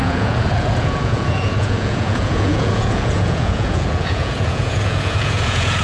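A vehicle's engine running with a steady low rumble, with an even rushing noise over it.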